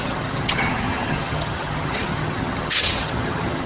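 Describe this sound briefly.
Insects chirping steadily: a high, evenly pulsed trill over a thin steady whine. A few short rustles and snaps cut in.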